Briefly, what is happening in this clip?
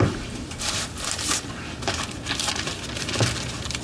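Newspaper pages rustling and crinkling as they are handled and turned, in irregular crackles.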